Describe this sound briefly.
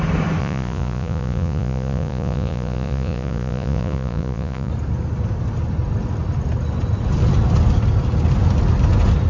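A truck on the move: steady engine drone and road noise heard from inside the cab.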